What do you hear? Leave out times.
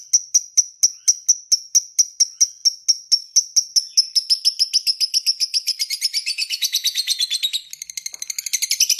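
Fischer's lovebird singing its long 'ngekek' chatter: a fast, unbroken string of sharp, shrill chirps.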